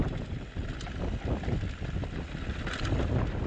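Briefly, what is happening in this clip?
Wind buffeting the microphone of a camera riding on a mountain bike during a fast downhill descent, with dense, irregular rattling and knocks from the bike jolting over rough trail.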